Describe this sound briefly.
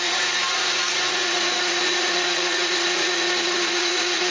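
Electric planer running steadily with a constant hum, planing a face of eucalyptus boards.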